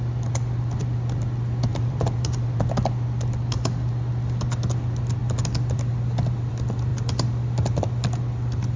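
Typing on a laptop keyboard: soft, irregular key clicks, several a second, in short runs.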